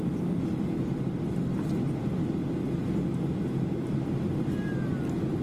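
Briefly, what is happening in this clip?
Steady in-flight cabin noise of a Boeing 737-800: the even, low drone of its CFM56 engines and the rush of air over the fuselage, unchanging throughout.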